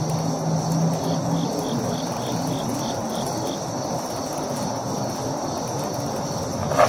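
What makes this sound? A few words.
cicada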